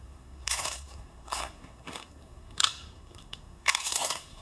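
Tortilla chips topped with nacho cheese being bitten and chewed: a run of about six separate sharp crunches, the loudest about three and a half seconds in.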